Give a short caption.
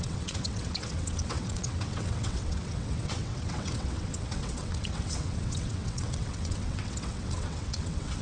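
Rain falling on wet stone paving and into shallow puddles: a steady patter with many scattered, sharp individual drop splashes.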